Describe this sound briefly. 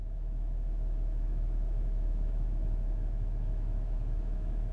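Steady engine and road noise inside a moving Jeep Grand Cherokee.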